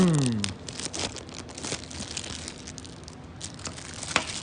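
Clear plastic wrapping around a heater remote control crinkling as it is handled and pulled at, with scattered crackles and a sharp click near the end. At the start a man's brief groan falls in pitch.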